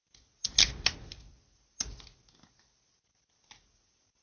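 Thin plastic protective film crinkling and crackling as it is peeled off an AirPods charging case: two short bouts of clicks and crackle, the louder one about a second in and another about a second later, then a faint tick.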